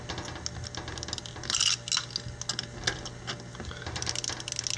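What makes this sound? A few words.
knife on plastic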